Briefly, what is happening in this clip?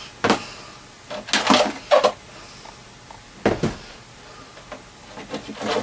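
Hands handling battery packs and their wire leads inside a fiberglass model plane's fuselage: scattered short knocks and rustles.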